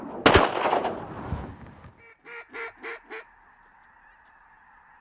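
A shotgun blast about half a second in, ringing out for over a second, followed by a quick run of five short honking calls, then faint steady background noise.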